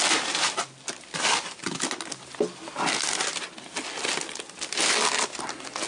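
Thin plastic bag around a new laptop crinkling and rustling in irregular bursts as the foam packing blocks are pulled off and the wrapped laptop is lifted and handled.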